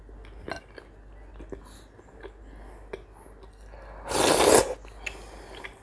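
Eating sounds at a table: a few faint clicks of a spoon and chewing, then about four seconds in one short, loud slurp of cabbage soup off a spoon, lasting about half a second.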